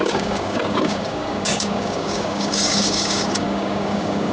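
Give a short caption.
Small metal parts and a TIG torch handled on a steel welding table.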